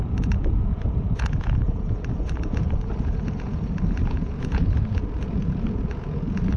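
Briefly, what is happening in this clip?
Wind buffeting the microphone during a moving ride, a steady low rumble with many small clicks and rattles.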